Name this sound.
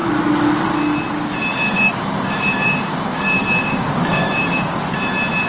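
level crossing alarm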